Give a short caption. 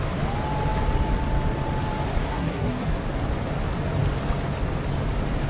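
Boat engines running on the river with steady water wash: a low engine drone throughout under a rushing haze.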